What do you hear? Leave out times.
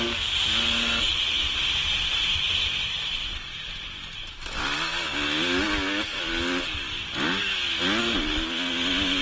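Motocross bike engine revving up and falling back again and again as the rider accelerates and backs off along the dirt track, heard from the rider's helmet. A steady low wind rumble on the microphone runs under it.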